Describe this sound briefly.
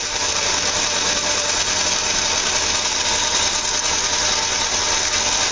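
Metal lathe running while a 7 mm twist drill in the tailstock chuck bores through a cold-rolled steel plate held in a four-jaw chuck. It makes a steady whirring, hissing cutting noise, and the drill is one the machinist judges in need of resharpening.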